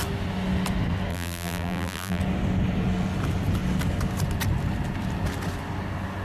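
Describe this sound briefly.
Filament tape being pulled off the roll and pressed along a foam pool coping piece.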